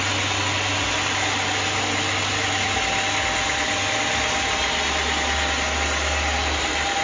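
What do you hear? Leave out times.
Sawmill band saw running and cutting lengthwise through an acacia log.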